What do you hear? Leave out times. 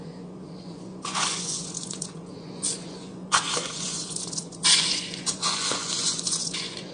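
Whole fennel and coriander seeds being spooned into a pot of meat and water with a metal spoon.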